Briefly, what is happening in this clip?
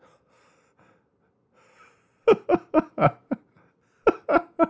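A man laughing.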